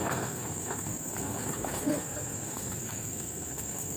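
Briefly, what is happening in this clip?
Insects droning steadily on one high pitch, with rustling and scattered light clicks and knocks of handling over it.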